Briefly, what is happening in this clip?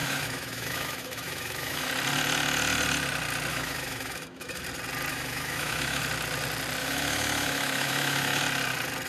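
Longarm quilting machine stitching, its needle running in a fast mechanical rattle that swells and eases as the machine speeds up and slows.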